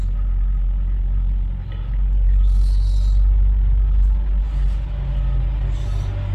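Steady low rumble and hum under three short swishes of tarot cards being slid and laid on a cloth-covered table, the first at the start, then about two and a half seconds in and about five and a half seconds in.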